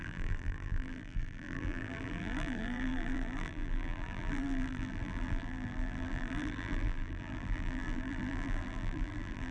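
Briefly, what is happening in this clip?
KTM SX 150 two-stroke motocross engine running hard, its pitch rising and falling over and over as the throttle is opened and closed.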